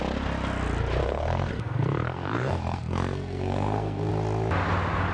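Husqvarna FE350's single-cylinder four-stroke engine revving up and down as the dirt bike is ridden and jumped. The sound changes abruptly about two and a half and four and a half seconds in.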